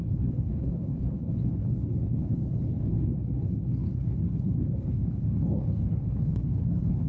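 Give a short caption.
Spitfire's Rolls-Royce Merlin V12 aero engine running, a loud, low, pulsing drone.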